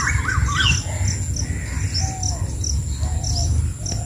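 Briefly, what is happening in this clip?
Many birds chirping and calling outdoors, with a few clear whistled notes that rise and fall and, later on, a run of evenly repeated lower notes, over a steady low rumble.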